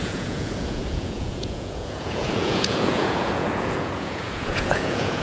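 Small surf breaking and washing up onto a sandy beach, swelling and easing, with wind rumbling on the microphone.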